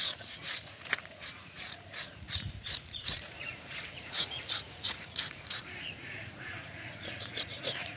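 A toothed metal fish scaler scraping the scales off a big silver carp in quick, repeated rasping strokes, about three a second.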